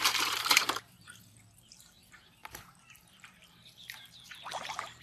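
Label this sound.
water splash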